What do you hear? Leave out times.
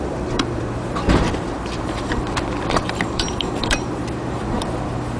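Scattered, irregular clicks and taps from handling a Singer Model 66K hand-crank sewing machine: its crank attachment and handwheel are being touched and moved, not run.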